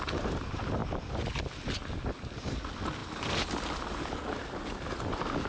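Wind buffeting the microphone of a mountain bike ridden fast down a gravel forest trail, over the rumble of the tyres, with scattered sharp clicks and rattles from the bike and stones.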